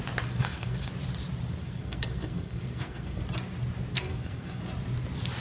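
A few faint, scattered clicks and light scrapes of a thin metal blade against lifting brass marquetry as it is worked free from the veneer, over a low steady hum.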